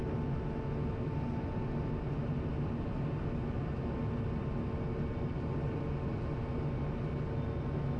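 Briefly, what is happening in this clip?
Kubota M7060 tractor's four-cylinder diesel engine running under way, its note climbing slowly as the tractor gathers speed, heard from the cab with the defrost fan blowing.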